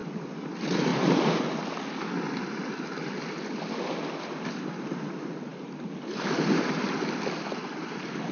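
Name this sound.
ocean waves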